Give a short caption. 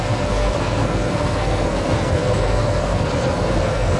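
Glass washing machine of an insulating-glass production line running: a steady machine drone, a low rumble with a constant mid-pitched hum over it.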